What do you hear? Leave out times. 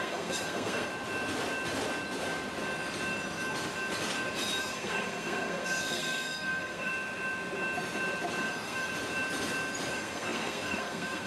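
Freight train of autorack cars rolling past at close range: a steady rumble of wheels on rail, with a continuous high-pitched wheel squeal as the cars round the curve of the wye.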